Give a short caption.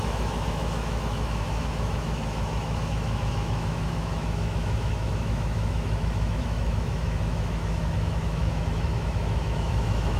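Diesel passenger train running along the track, heard from on board.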